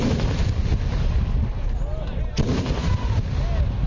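Cannons firing in a ceremonial firing drill: two sharp blasts about two and a half seconds apart, over a steady low rumble.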